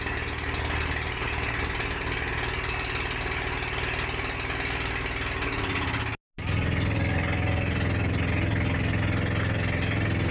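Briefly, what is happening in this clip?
Outrigger boat's engine running steadily under way.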